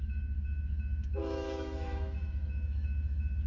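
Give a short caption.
BNSF GE ES44AC locomotive's air horn sounding for a grade crossing: five blasts, the fourth short and the last one long. Under it runs the steady low rumble of the approaching diesel locomotives.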